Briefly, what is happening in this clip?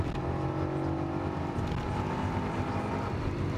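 Holden VR Commodore SS's 4.9-litre V8 accelerating hard, heard from inside the cabin. Its note rises steadily as the revs climb toward 6,000 rpm.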